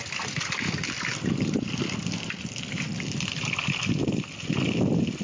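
Water gushing and splashing onto muddy ground and into a shallow puddle where young Labrador puppies are wading, coming in uneven surges.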